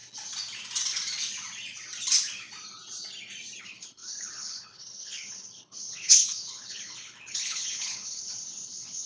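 A flock of budgerigars chattering and chirping together in a continual warble of short calls, with two louder sharp calls, about two and six seconds in.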